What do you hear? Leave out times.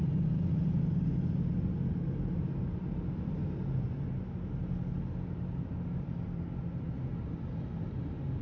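A car driving on a city road.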